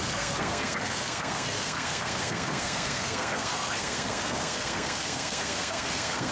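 Hailstorm: hail and heavy rain pouring down onto lawn and trees in a dense, steady hiss.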